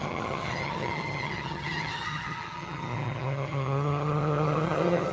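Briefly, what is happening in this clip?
Drift cars sliding past at high revs, their engines rising and falling in pitch over screeching, skidding tyres.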